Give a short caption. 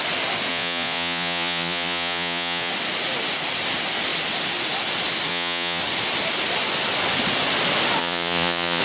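Waterfall.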